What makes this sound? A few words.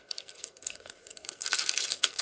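card pack wrapper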